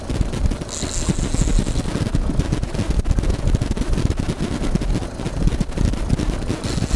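Strong wind buffeting the microphone in a steady, crackling rumble, over rough water around an open fishing boat. Twice there is a brief higher hiss, about a second in and near the end.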